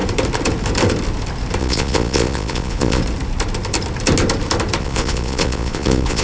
Pluie sur un coffret de volet roulant... si si le truc pour les stores la.
Rain falling on a roller shutter box at the window, a little ambiance of the city.
/Oktava mk012 ORTF & SD mixpre & Zoom h4n
Paris, France, 13 October 2016, 13:31